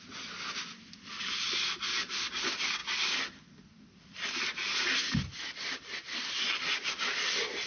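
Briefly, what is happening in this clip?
A cloth wet with panel wipe being rubbed hard over a car's steel bodywork to clean off contaminants before rust converter goes on.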